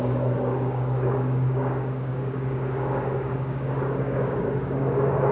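Engine drone of an agricultural airplane flying on fertilizer over hay fields: a steady hum held at one pitch.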